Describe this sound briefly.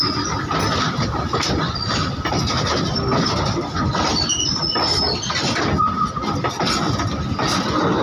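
Freight train of open coal wagons rolling past close by: steady rumble and clatter of wheels on the rails, with sharp knocks here and there and a thin, steady wheel squeal running underneath.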